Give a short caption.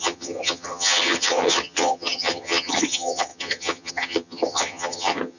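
A person biting and chewing a crunchy burger close to the microphone: repeated irregular crisp crunches and chewing in clusters.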